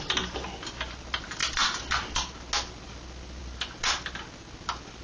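Die-cast model car creaking and cracking under a bare foot pressing down on it: a string of sharp, irregular cracks and clicks, the loudest about one and a half seconds in and about three and a half seconds in.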